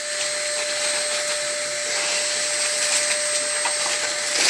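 Steady whirring of a small motor with a constant hum, joined by a few light rustles and taps of candy packets being handled.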